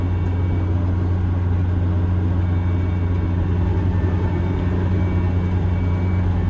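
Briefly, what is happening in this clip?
Kubota ER470 combine harvester's diesel engine running steadily, an even, loud low hum heard from the operator's seat.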